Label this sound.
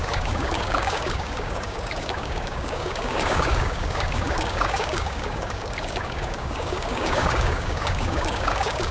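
water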